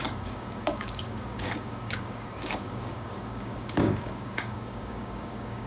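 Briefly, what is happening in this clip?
Clear slime squeezed and kneaded by hands under water in a glass bowl.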